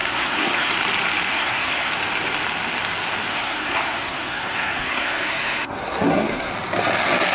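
Sliced onions, green chillies, ginger and garlic sizzling steadily in hot oil in an aluminium pan as they sauté. The sizzle dips suddenly about five and a half seconds in, then picks up again.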